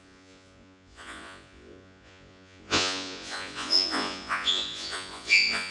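Table tennis rally: the celluloid ball clicking sharply off the rackets and table in quick succession, starting suddenly about two and a half seconds in.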